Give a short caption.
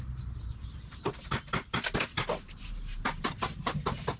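Wooden baton pounding on the spine of a Dark Timber Devil's Horn camp knife, driving it through a log.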